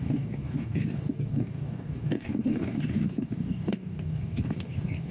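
A motor running steadily with a low, even hum, overlaid by scattered short clicks and rustles.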